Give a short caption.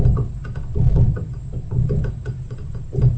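Hands pressing and smoothing a glue-covered paper napkin onto a glass mason jar: about four soft rubbing and handling noises with small clicks.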